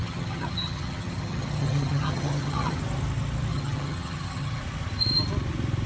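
Steady low rumble of wind and road noise on a microphone riding along on a moving bicycle, with faint voices of other riders. A short high beep comes about four and a half seconds in.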